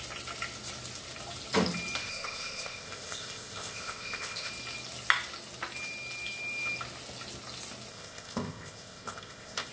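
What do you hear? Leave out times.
Chopped onions sizzling in hot oil in a nonstick kadai, a steady hiss.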